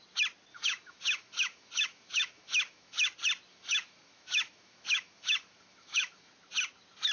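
Green-barred woodpecker calling: a long series of short, repeated notes, each falling in pitch, about three a second and slowing a little toward the end.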